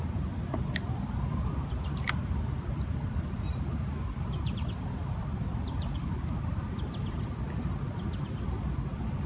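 A bird repeats a faint, high, short chirp in quick little groups about once a second, over a steady low rumble. Two sharp clicks come early, about a second apart.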